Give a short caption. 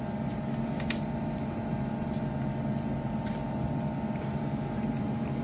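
Steady hum from a switched-on MX LP801 power amplifier on the bench, with a few faint clicks as a multimeter probe is handled.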